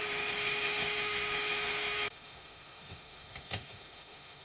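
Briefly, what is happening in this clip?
Lego electric motors and gears of a marble run whirring steadily, with a faint steady tone over the whir.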